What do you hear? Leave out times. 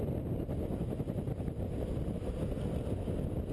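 Steady low roar of wind buffeting the camera microphone at downhill longboarding speed, mixed with the rolling of urethane skateboard wheels on asphalt.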